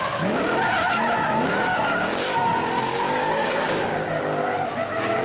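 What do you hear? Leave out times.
Nissan Silvia S14 drift car sliding with its rear tyres squealing in a long, wavering high whine, the engine revving hard underneath in repeated rising sweeps as the throttle is worked.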